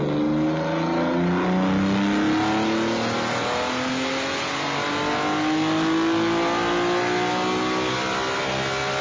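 Naturally aspirated 3.8-litre inline-six of an Opel Omega Evo 500 DTM car revving loudly through its individual intake trumpets. The engine note climbs steadily in pitch over several seconds.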